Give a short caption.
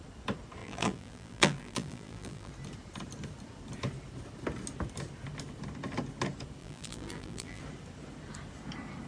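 Scattered light clicks and taps of a small precision screwdriver and tiny screws being picked up and driven into a laptop motherboard and its plastic chassis, irregular and quiet, with a few sharper clicks.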